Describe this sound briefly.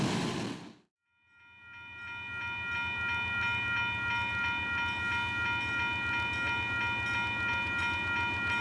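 An empty coal train's steel hopper cars roll past at speed with a steady rumble and rattle of wheels on rail, and a locomotive goes by with them.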